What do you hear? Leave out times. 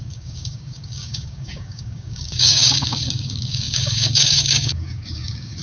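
Chickens clucking quietly.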